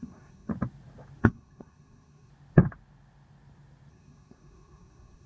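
Light clicks and knocks from a 2015 BMW 320i's driver sun visor being swung and clicked on its pivot, the two loudest about a second apart near the middle, over a faint low hum.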